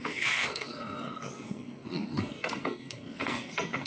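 Light, scattered metallic clicks and taps as an RCB brake lever is handled and worked on its pivot at the scooter's handlebar.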